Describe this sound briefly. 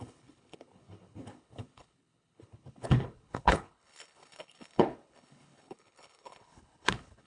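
Scissors cutting and scraping through packing tape and the cardboard of a mailing box.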